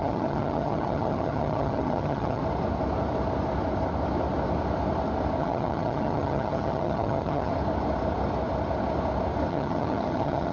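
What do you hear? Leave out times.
Diesel locomotive engine running steadily and loudly.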